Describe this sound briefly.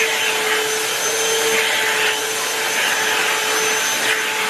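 Vacuum cleaners running as their nozzles are passed over cats' fur.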